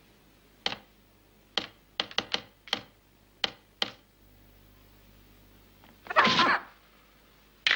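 Nunchaku being swung and striking: a string of short, sharp swishes and smacks, several in quick succession between about one and a half and two and a half seconds in, with a louder, longer burst about six and a half seconds in.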